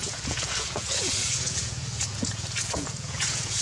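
Baby macaque giving a couple of faint, short whimpers about a second in, over a steady low background hum, with one sharp click about three seconds in.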